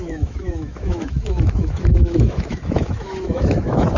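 A man calling to cattle in quick, short, falling calls, about three a second, while the cattle's hooves thud and scuff on the dirt of the corral.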